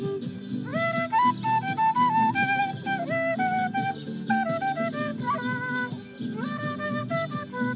Maybachufer, Berlin, Deutschland - Flute player from Chile busking
A flute player from Chile performing by the canal to a playback track.
Sunny Sunday, summer has just started, after a humid midsummer night.
Recorded on a Sony PCM100